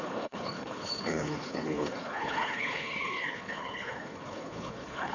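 An animal's call: a high cry that rises and then falls in pitch, about two and a half seconds in, after a shorter, lower voice-like sound about one and a half seconds in.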